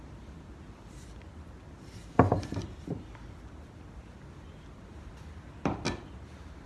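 Glazed ceramic pieces knocking against a hard surface as they are handled and set down: three sharp knocks a little under two and a half seconds in, then two more about five and a half seconds in.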